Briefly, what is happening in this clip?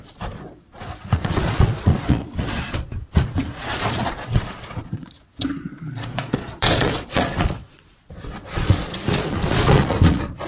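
Packing tape on a cardboard box being slit with a knife and torn off in irregular bursts, with the cardboard flaps scraping and rustling.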